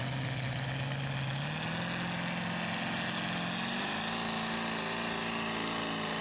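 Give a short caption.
Mud truck engines running hard and revving in a mud pit, the engine pitch shifting up and down as the throttle changes.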